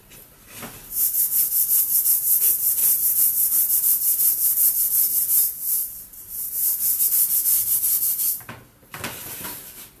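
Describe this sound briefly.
Hand-held scourer scrubbing burnt-on black deposits off the bottom of an upturned metal pot in fast, rasping strokes, broken by a few short pauses.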